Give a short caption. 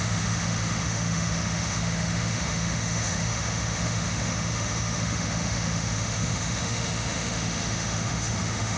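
Antique farm tractor's engine running steadily under load as it pulls a weight-transfer sled.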